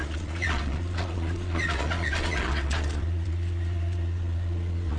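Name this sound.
excavator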